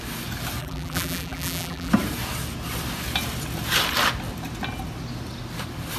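A brush scrubbing inside a car's wheel well, wet with sprayed all-purpose cleaner: a scratchy rubbing in short strokes, with one louder stroke about four seconds in and a light click about two seconds in.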